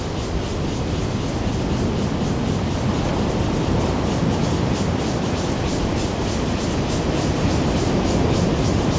Donghe Township, Taitung County - In the woods
In the woods, Cicadas sound, Sound of the waves, Very hot weather
Zoom H2n MS+ XY
都蘭林場 Donghe Township, Taitung County, Taiwan, September 2014